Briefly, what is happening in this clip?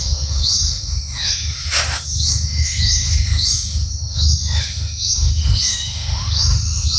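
Forest ambience.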